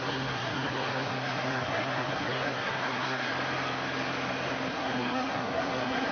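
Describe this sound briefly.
Diesel vehicle engines running.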